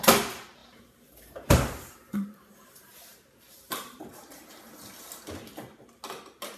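A few sharp knocks and thuds of a refrigerator door and plastic bottles being handled, the loudest about half a second and one and a half seconds in, followed by quieter clicks and rustling.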